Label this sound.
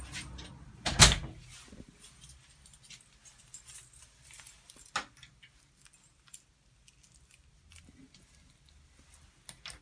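keys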